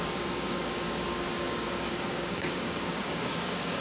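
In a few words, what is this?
room hum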